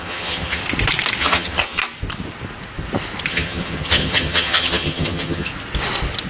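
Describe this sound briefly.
Rustling and clicking handling noise from a paintball marker with a camera mounted on it as the player shifts behind a bunker. A few sharp cracks stand out.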